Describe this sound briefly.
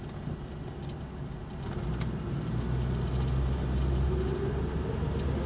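A 1977 Plymouth Fury's engine idling steadily while the car stands in a traffic queue.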